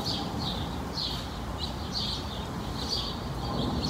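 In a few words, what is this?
bird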